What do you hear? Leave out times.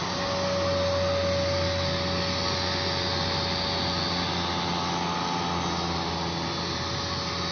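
Carpet-cleaning power equipment running steadily.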